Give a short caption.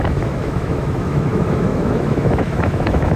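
Side-by-side UTV's engine running steadily as it drives along a dirt trail, with wind buffeting the microphone.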